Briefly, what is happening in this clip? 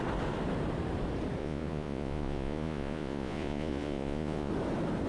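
Ocean surf breaking and its foamy wash sliding up the sand, with wind on the microphone.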